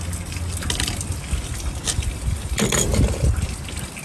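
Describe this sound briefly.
Copper refrigerant line being deburred with a hand deburring tool, light scraping at the tube end.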